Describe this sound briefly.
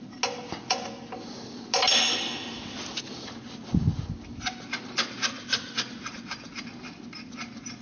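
Socket wrench on an extension loosening the 12 mm exhaust header bolts of a Yamaha XSR900: scattered metal clicks and clinks.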